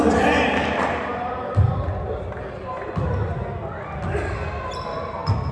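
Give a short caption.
Basketball bouncing on a hardwood gym floor during play, with players' and spectators' voices calling out at intervals and echoing in the large hall.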